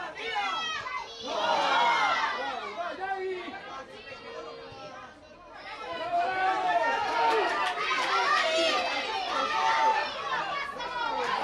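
Many voices shouting and calling over one another, several of them high-pitched, with a lull of a couple of seconds around the middle before the shouting picks up again.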